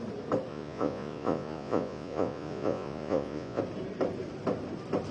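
Label die-cutting machine stamping in a steady rhythm, about two strokes a second, each stroke a short ringing clack, over the steady din of other running machinery.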